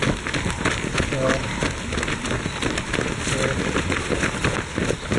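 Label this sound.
footsteps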